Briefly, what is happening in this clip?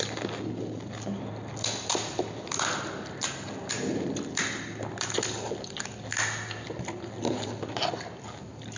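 Crisp golgappa (pani puri) shells being cracked open and crunched in the mouth: irregular short, sharp crunches and chewing.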